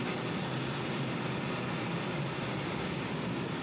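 Steady rush of air streaming over the canopy and fuselage of a Grob G 103 glider in flight, heard from inside the cockpit.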